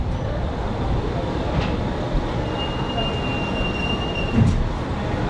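MEMU electric train coach rolling slowly, heard from its open doorway: a steady low rumble with a couple of brief knocks, and a thin high tone held for about two seconds past the middle.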